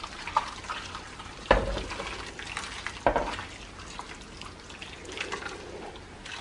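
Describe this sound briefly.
Gravy being poured from a saucepan over beef patties in a metal baking pan: faint liquid pouring and splattering, with a few soft knocks.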